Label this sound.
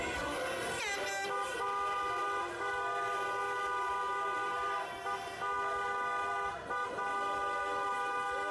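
car horn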